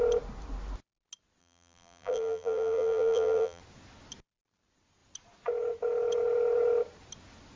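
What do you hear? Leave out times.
Ringback tone of an outgoing phone call waiting to be answered.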